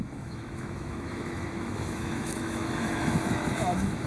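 Low rumble of road traffic, with a steady engine hum that drops away about three seconds in.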